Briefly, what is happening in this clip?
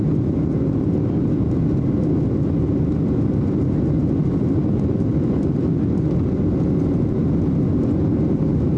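Steady engine and airflow noise inside the cabin of a Boeing 737-800 in flight, from its CFM56-7B turbofans; a deep, even noise that holds level throughout.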